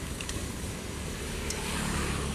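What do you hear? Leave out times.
Steady rumble of street traffic, with a few light clinks of a metal spatula against the sprout pan and plate as boiled bean sprouts are scooped out.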